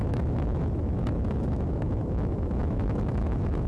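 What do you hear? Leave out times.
Strong wind buffeting the outdoor nest camera's microphone: a loud, steady low rumble with gusts.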